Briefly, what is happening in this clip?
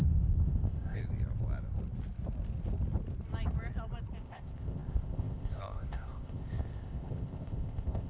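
Wind buffeting the microphone of a camera hanging under a parasail high above the sea: a loud, steady low rumble.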